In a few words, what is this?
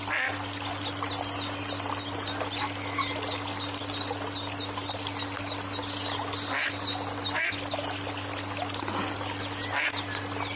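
duck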